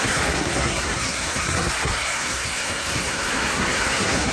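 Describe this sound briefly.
Heavy rain in a thunderstorm, a steady hiss, with water pouring off a roof edge close by and gusts of wind buffeting the microphone now and then.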